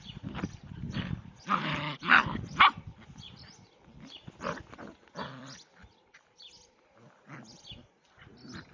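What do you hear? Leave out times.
Border Collie and Belgian Malinois cross puppies growling and giving short barks in rough play, tugging at a person's trouser leg.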